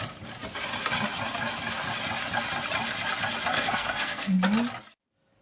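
Wire balloon whisk beating poppy seeds and milk in a stainless steel saucepan: a rapid, even run of metallic scraping and clicking against the pot. It cuts off suddenly near the end.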